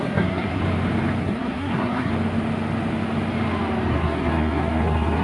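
Excavator's diesel engine running steadily, with a faint higher whine joining about three and a half seconds in.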